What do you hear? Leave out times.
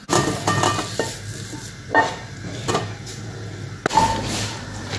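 Wooden spatula scraping and knocking against a frying pan and a metal bowl as cooked diced potatoes are scooped out, with several sharp clinks.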